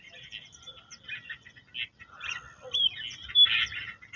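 Birds chirping: a run of many short, high calls, the loudest a little after three and a half seconds in.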